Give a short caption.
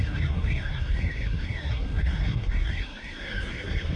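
Spinning reel being cranked to bring in a hooked fish.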